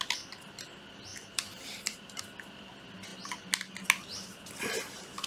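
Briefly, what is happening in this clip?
Hands handling a cordless tool's plastic housing and rubber boot, with scattered small clicks and taps.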